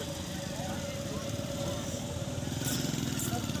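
A motorcycle engine running close by, getting louder toward the end as it comes past.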